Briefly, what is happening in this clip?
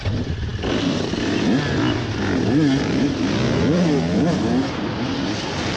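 A pack of motocross dirt bikes revving and accelerating together, heard from among the group, with several engine notes rising and falling over each other.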